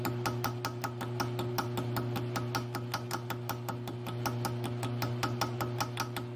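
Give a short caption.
Grizzly G1007 mill-drill running with a steady motor hum while its drill bit cuts into a small metal part held in the vise, making a rapid, even ticking chatter.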